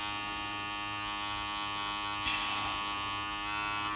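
Electric makeup brush spinner's small motor running with a steady hum, whirling a brush held above the bowl to spin the water out of its bristles.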